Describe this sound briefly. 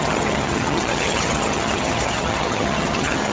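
Steady water splashing and churning from a swimmer treading water with an eggbeater kick while holding a 7.5 kg weight.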